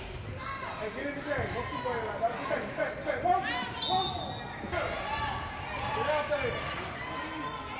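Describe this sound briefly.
Basketball dribbled and bouncing on a hardwood gym floor amid the running of a game, with brief high squeaks and indistinct shouting voices echoing in a large gym hall.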